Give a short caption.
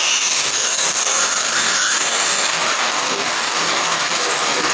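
Workshop noise.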